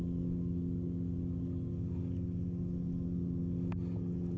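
Boat motor running steadily, a constant low hum. One short sharp click about four seconds in.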